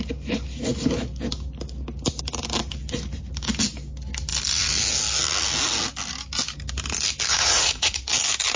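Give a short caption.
Plastic wrapper on a toy capsule being picked at with fingernails and torn off.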